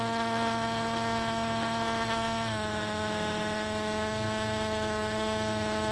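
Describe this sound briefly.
Electric motor and propeller of a small foam flying wing in flight, picked up by the onboard action camera: a steady whine over a strong hum.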